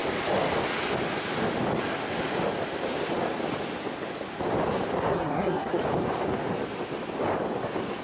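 Airbus A330-200 jet engines running as the airliner rolls out on the runway after touchdown: a loud, steady rushing noise that swells and eases slowly.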